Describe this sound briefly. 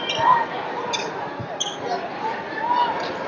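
Background noise of a crowded gymnasium: indistinct voices of many spectators and officials overlapping, with scattered short squeaks and a few sharp knocks from the activity in the hall.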